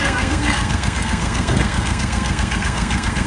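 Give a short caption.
Compact loader tractor engine idling steadily.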